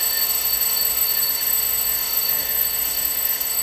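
Alarm clock ringing: one steady, unbroken ring with piercing high tones over a harsh rattle.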